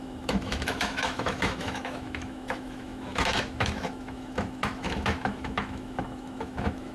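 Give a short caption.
Plastic clicks, clacks and rattles as a CD player's disc-loader mechanism is handled and fitted back into the chassis by hand.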